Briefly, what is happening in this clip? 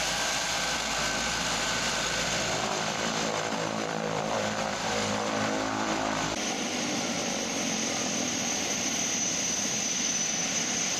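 de Havilland Canada DHC-6 Twin Otter's turboprop engines running through the landing roll and taxi, a steady high turbine whine over propeller noise.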